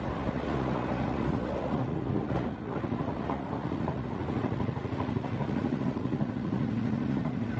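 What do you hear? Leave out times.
Running noise of an Intercity passenger coach (Bm235) travelling at speed, heard at the rear end of the train: a steady rumble and rush of wheels on rail with a steady low hum.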